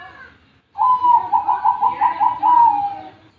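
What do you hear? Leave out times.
Zebra dove (perkutut) cooing.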